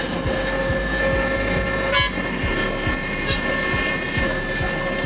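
Heavy asphalt-paving machinery running steadily: a constant whine over an uneven low pulsing, with two brief sharp clicks.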